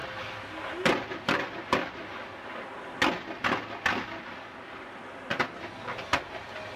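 Display fireworks firing fan-shaped volleys of comets, heard as a series of sharp bangs, about nine in three quick clusters.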